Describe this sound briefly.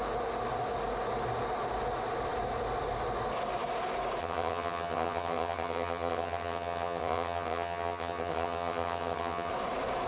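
Steady cockpit noise inside an F-15C Eagle in flight: the jet's engines and the air rushing over the canopy, a constant loud rush with a steady hum.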